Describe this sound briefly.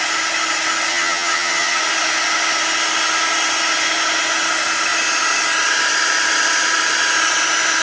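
Handheld craft heat gun blowing steadily with a constant motor hum, drying paint on a wooden egg.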